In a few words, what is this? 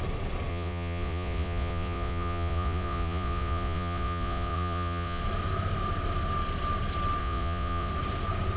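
road traffic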